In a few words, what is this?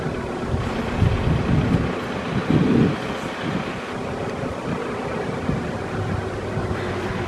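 wind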